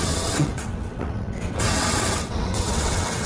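Electric hospital bed's adjustment motor running in three short bursts as its control buttons are pressed, about a second apart.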